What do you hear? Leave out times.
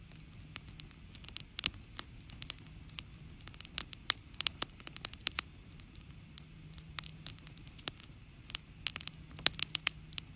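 Open wood fire of split logs and branches burning, crackling with frequent sharp pops and snaps over a steady low rush of flame.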